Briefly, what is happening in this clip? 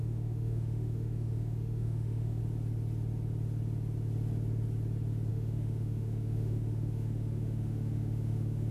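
Tow boat's engine running steadily at wake-surfing speed: a constant low drone that holds the same pitch, over a fainter hiss.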